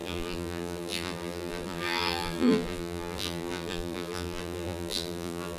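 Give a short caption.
Close-up eating sounds: bites into an egg roll and chewing, in scattered short crunches and clicks over a steady low hum.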